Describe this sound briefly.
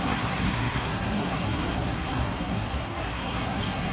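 A steady outdoor rushing noise.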